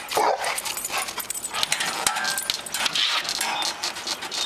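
A red-nose pit bull vocalizing as it leaps at and tugs on a springpole toy, with many sharp clicks and knocks from the pole and the scuffle.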